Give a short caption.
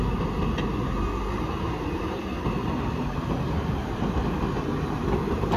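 JCB backhoe loader's diesel engine running under load as the machine pushes and levels soil, its pitch rising and falling with the work and dropping away briefly a few times.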